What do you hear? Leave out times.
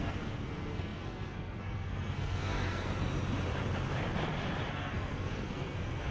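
Motorbike engine running steadily at cruising speed, with wind rushing over the camera microphone as the bike rides along the road.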